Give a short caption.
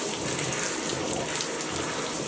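Water running steadily from a handheld shower sprayer into a bathtub while a dog is washed.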